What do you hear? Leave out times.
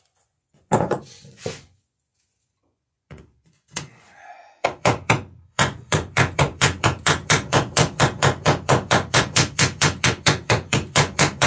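Small hammer peening copper rivets on a wooden dory plank.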